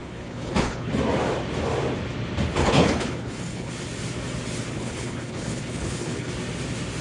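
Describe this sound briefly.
Kitchen knocks and clatters off-camera, like cupboard doors and drawers being opened and shut, with some rustling, over a steady background hum.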